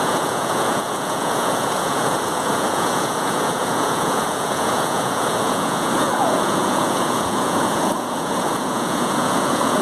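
Floodwater rushing in a torrent along a street under heavy rain: a steady, dense rush of water.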